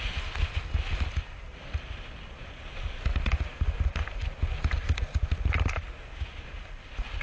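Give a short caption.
Mountain bike rolling fast down a rocky dirt singletrack: tyres crunching over dirt and loose rock, with several sharp clacks and rattles from the bike as it hits rocks. A heavy, uneven wind rumble on the microphone sits under it all.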